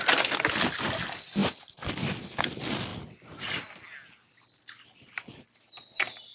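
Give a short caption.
Birds calling with short, falling whistled notes over a quiet background, with a few sharp clicks scattered through.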